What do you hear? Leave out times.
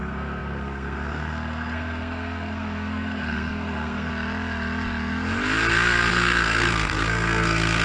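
ATV engines idling with a low steady rumble.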